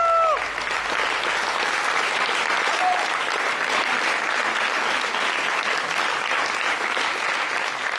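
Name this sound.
audience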